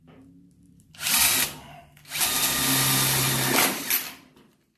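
Cordless drill driving a sheet metal screw through a replacement rocker panel of sheet steel. It runs in a short burst about a second in, then in a longer steady run of about a second and a half, with a brief blip near the end.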